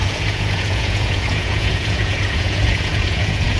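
Steady sound of running, trickling water at a garden pond, with a low steady hum underneath.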